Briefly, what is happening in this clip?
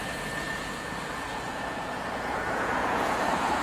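Road traffic passing close by: cars driving past one after another, the noise swelling and fading several times.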